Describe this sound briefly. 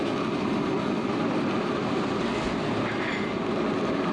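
Fried rice cooking in a wok over a gas burner: a steady sizzling rush, with many short clanks and scrapes from a metal spatula against the wok.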